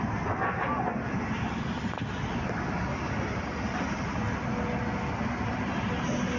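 Tracked hydraulic excavator's diesel engine running steadily under load while it digs a road trench.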